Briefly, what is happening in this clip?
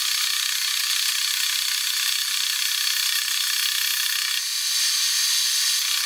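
Bench linisher (belt sander) running with a birch kuksa cup pressed to the belt.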